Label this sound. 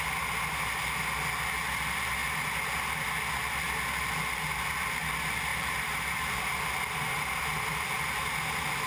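airplane engine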